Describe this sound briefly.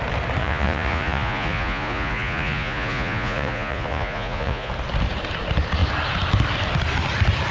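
HO-scale model train running along KATO Unitrack, heard from a camera riding on the train.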